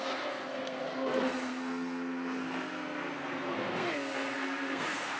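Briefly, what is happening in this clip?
Porsche 911 race and track cars passing at full throttle, their flat-six engines running at high revs. The pitch drops sharply several times as they shift up.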